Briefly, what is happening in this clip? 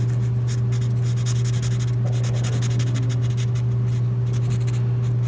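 L'emouchet twin-tip marker nib scratching across paper in runs of short, irregular colouring strokes, over a steady low hum.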